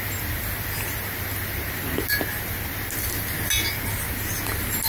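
A few faint metallic clinks and taps as the red-painted steel bead breaker of a manual tire changer is handled: a pair about two seconds in, one near four seconds and one near the end, over quiet room tone.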